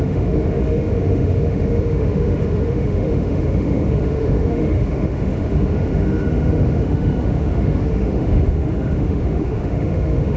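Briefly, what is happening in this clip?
Steady in-car running noise of an MRT-3 light-rail train travelling along its elevated track: a continuous loud low rumble with a faint steady hum over it.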